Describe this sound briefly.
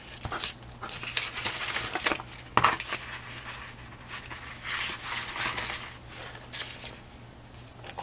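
Sheets of painted book paper rustling and sliding as they are laid down one after another on a tabletop, in brief irregular rustles.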